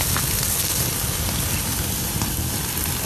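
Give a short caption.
Marinated chicken pieces sizzling on a wire grill over an open wood fire, with a few faint crackling pops. The oil from the marinade is dripping into the flames.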